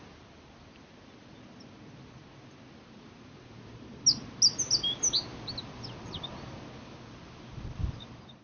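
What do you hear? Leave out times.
Male Japanese reed bunting singing.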